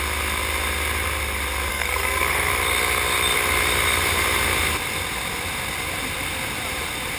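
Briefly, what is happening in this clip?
Paramotor trike engine and propeller running in flight, with wind rumble on the microphone. The engine note rises early on as the throttle opens.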